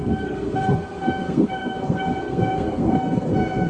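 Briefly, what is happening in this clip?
Motor scooter on the move.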